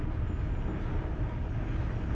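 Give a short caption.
Steady rush of wind on the microphone and rolling noise from riding an electric bicycle, unbroken throughout.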